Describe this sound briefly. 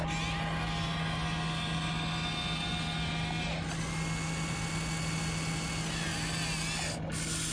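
Small electric motors of a radio-controlled excavator whining, their pitch rising and falling in short runs as the boom, arm and bucket move.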